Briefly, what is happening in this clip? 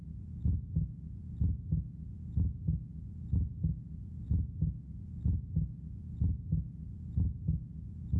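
Heartbeat, beating in a steady, even rhythm, low in pitch.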